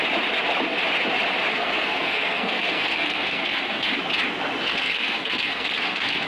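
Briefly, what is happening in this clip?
Automatic typewriter typing by itself, a dense, continuous clatter of typebars striking the paper.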